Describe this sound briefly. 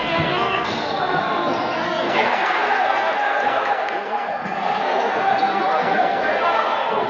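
Gym game sounds: a basketball bouncing on the hardwood court among the continual shouts and chatter of players and spectators in a large echoing hall.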